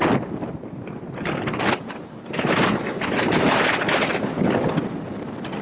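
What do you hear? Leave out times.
Rushing airflow of a hang glider in flight buffeting the microphone, surging and easing in gusts.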